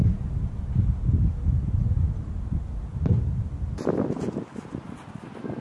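Wind buffeting an outdoor camera microphone as a low rumble, with one sharp knock a little past two and a half seconds in; the rumble cuts off suddenly about three and a half seconds in, leaving faint open-air ambience.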